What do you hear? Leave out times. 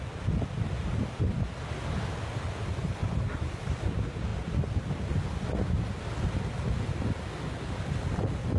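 Strong wind buffeting the microphone: an uneven, gusty low rumble with a rushing hiss above it.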